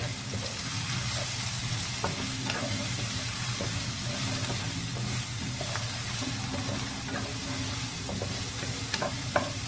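Sliced garlic and shallots sizzling in a little oil in a pan with a steady hiss, stirred with a wooden spatula that knocks against the pan now and then, a few quick knocks near the end.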